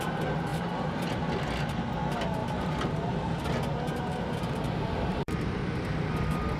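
Toro Revolution battery-powered stand-on mower driven fast: a steady whir from its electric drive and spinning blades, with a faint whine that wavers in pitch. The sound drops out for an instant about five seconds in.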